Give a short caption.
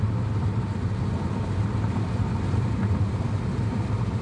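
Steady low rumble of a car driving along a concrete highway, engine and tyre noise heard from inside the cabin.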